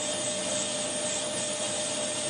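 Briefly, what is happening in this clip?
Metal lathe turning a bar of aluminium bronze, the tool cutting with a steady high hiss.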